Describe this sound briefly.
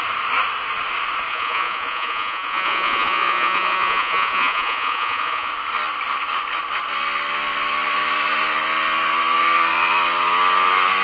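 Yamaha DT125R's single-cylinder two-stroke engine, with a Doma Racing exhaust, accelerating hard through the gears.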